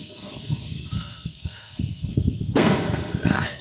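Distant aerial fireworks going off: a quick, irregular string of low, muffled pops and booms, with one louder bang a little under three seconds in.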